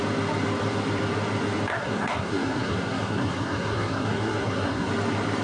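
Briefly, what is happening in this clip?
Steady kitchen fan hum with a held drone.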